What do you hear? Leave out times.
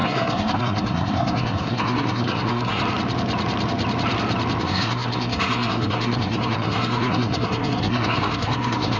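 A mechanism running steadily.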